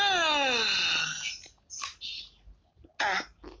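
A long vocal sound falling steadily in pitch for about a second and a half. It is followed by a short breathy sound, then a brief vocal sound near the end.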